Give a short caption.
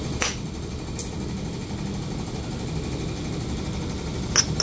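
Copper-tipped billet striking the edge of a raw flint blank, knocking flakes off low platforms: sharp clicks at irregular intervals, about twenty in all, some in quick runs of taps.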